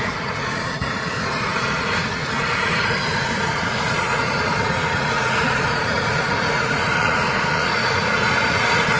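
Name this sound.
spray can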